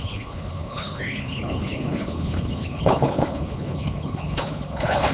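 Clicks and rattles of a wire birdcage being handled, over a steady low hum. A single rising-and-falling bird chirp comes about one and a half seconds in.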